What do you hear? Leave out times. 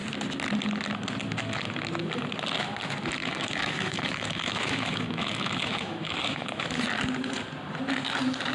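Plastic courier pouch crinkling and crackling irregularly as it is handled and turned over.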